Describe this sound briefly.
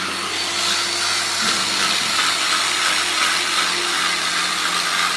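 Handheld electric buffer with a polishing wheel running against a polished aluminum trailer rail: a steady motor whine under the scrub of the wheel on the metal.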